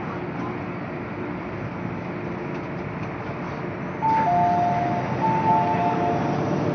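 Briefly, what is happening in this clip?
MTR M-Train electric multiple unit easing into the platform with a steady running rumble and faint hum.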